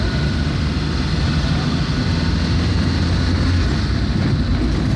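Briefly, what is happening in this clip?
Engine and tyre noise of a moving vehicle, a steady low drone that slowly gets louder as it drives on.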